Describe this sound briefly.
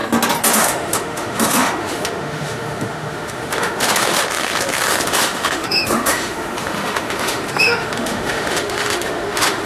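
Kitchen handling sounds: plastic food packaging and a plastic grocery bag rustling and crinkling, with knocks and clatter of items being moved.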